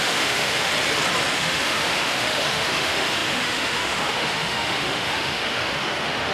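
HO-scale model freight train rolling along the layout's track: a steady rushing rumble of wheels on rails, with the general din of a busy exhibition hall.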